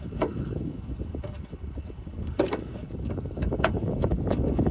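Plastic turn-signal light housing of a 1998 Ford F-150 being pushed into its mounting, giving a handful of sharp clicks and knocks as its tabs and pins seat against the body, over a steady low rumble.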